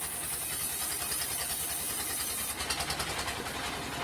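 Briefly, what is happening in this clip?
Mobile bandsaw sawmill driven by a diesel engine, running steadily while a log is fed through the band blade.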